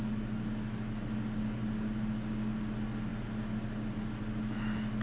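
Steady low electrical hum with a hiss, holding an even pitch throughout.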